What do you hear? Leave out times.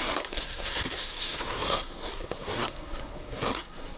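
Close-up crunching and chewing of shaved ice dusted with matcha powder.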